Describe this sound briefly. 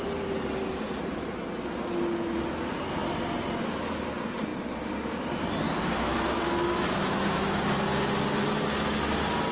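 Scania L94UB single-deck bus heard from inside the saloon while under way: the engine runs with a high whine from the driveline and its ZF automatic gearbox.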